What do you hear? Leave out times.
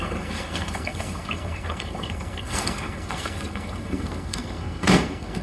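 Twin-tub portable washing machine's wash tub draining, the dirty rinse water running down the drain hose and splashing into a plastic bucket.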